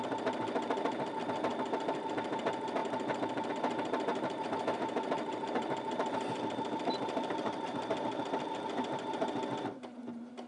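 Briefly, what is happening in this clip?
Brother Innov-is A65 computerised sewing machine sewing a decorative stitch at a steady speed: a steady motor whine with fast, even needle ticking.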